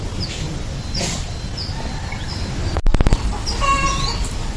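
Village ambience with small birds chirping and a chicken clucking about four seconds in. A loud low thump about three seconds in, dying away over about a second, is the loudest sound.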